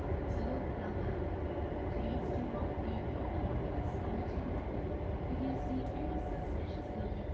Soundscapes > Indoors
Train Whirring
The sound on an MRT (Mass Rapid Transit) Train in Singapore